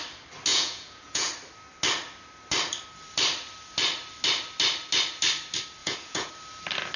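Hammer striking a steel punch seated in a nose-changer jig on a chainsaw guide bar, knocking out the bar's replaceable sprocket nose. About fourteen sharp metallic blows come evenly at first and then quicker, stopping about six and a half seconds in, with a few light knocks after. A faint steady high ring runs beneath the blows.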